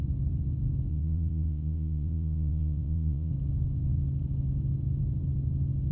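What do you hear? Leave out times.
Steady low drone of a helicopter's rotor and engine heard from inside the cabin, with a faint steady high whine above it.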